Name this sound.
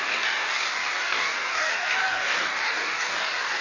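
applause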